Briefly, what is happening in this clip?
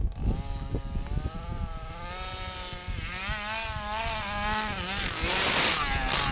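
The 23cc two-stroke gas engine of a bigfoot RC truck with a DDM tuned pipe, revving at high throttle.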